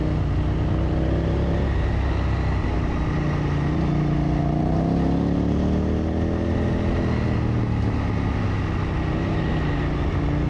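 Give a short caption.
Motorcycle engine running under way, its pitch rising and falling with the throttle, over a steady rushing noise.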